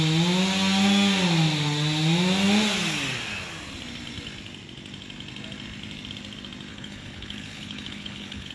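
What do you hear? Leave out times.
Chainsaw cutting.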